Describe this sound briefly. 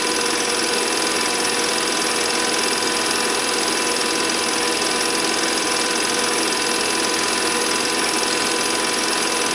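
Film projector running steadily, a continuous mechanical whirr and clatter of motor and film transport with no change.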